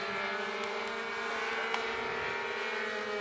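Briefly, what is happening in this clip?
Several radio-controlled combat model airplane engines buzzing at high pitch. Their overlapping notes waver up and down and cross one another as the planes dive and turn.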